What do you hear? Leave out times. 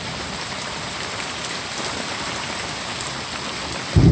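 Heavy rain falling steadily, with two sudden loud claps of thunder.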